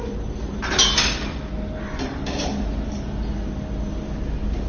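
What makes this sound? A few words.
metal bracket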